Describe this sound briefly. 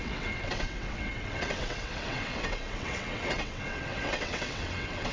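CN stack train led by GE ET44AC locomotives passing at track speed: the lead locomotive's air horn sounds several blasts.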